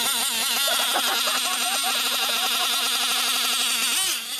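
Nitro RC car engine running at high revs, its pitch wavering up and down with the throttle. Near the end it dips briefly and then holds a steadier note.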